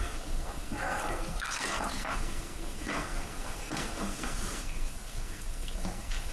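Sips and slurps of liquid drunk from a glass bowl, with the liquid sloshing and dripping as the bowl is passed and tipped. The sounds come as a series of short, irregular noises.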